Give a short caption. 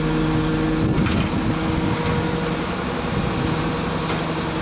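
Pontoon excavator's engine and hydraulics running steadily while the boom swings and the grab bucket works. The hum steps in pitch and level several times as the load changes.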